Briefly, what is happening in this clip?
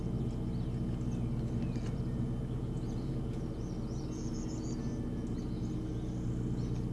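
Bird chirps and short trills at intervals over a steady low hum from the nest-camera feed.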